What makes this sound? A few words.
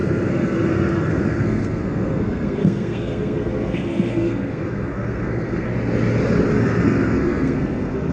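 road traffic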